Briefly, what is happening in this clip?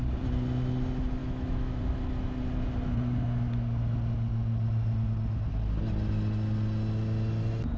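Kawasaki Z800 inline-four motorcycle engine running on the move under steady throttle, with wind rush.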